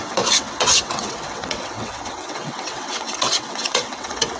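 Metal forks and spoons clinking and scraping on plates during a meal: sharp, irregular clinks, several in the first second, then scattered ones later.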